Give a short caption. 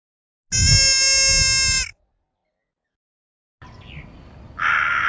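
Two short, high, bleat-like calls from a roe deer.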